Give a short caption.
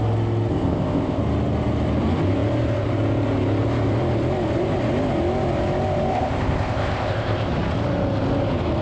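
602 Sportsman dirt-track race car's GM 602 crate small-block V8 at racing speed, heard from inside the cockpit. The engine note is loud and continuous, its pitch rising and falling as the car goes on and off the throttle through the turns.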